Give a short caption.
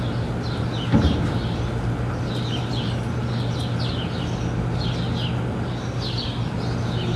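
Small birds chirping in many short, high calls over a steady electrical hum.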